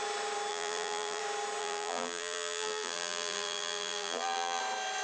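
Dremel 300 rotary tool running at high speed as the spindle of a homemade CNC router, its bit milling a board, a steady high whine. The whine dips briefly in pitch three times as the cut loads the motor.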